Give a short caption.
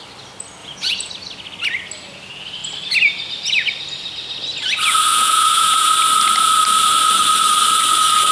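Grebes calling, the juvenile begging as it chases the adult for a fish: rapid high chirps and clicks with a couple of falling whistles, over a low steady hum.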